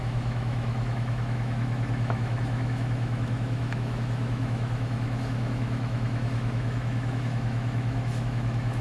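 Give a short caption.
Steady low mechanical hum, like a kitchen machine's motor running, unchanging throughout.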